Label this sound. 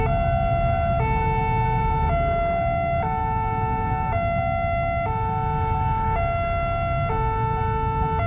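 level crossing siren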